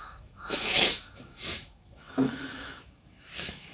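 Breathing and sniffing close to the microphone: a few short noisy breaths, the loudest about half a second in and midway through.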